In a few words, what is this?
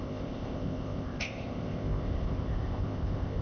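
click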